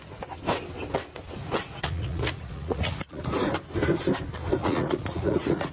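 Close-miked chewing and crunching of a mouthful of food, with many quick, irregular crackles and clicks.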